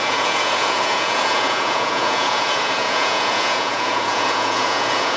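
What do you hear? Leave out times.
Stainless steel circular vibro screen running, a steady mechanical drone from its vibratory motor and shaking sieve deck while it grades a fine white powder.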